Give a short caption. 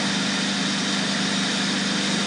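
Hockey-puck rotor pulse motor of a battery-charging rig running: a steady hum with hiss over it, while it charges a battery.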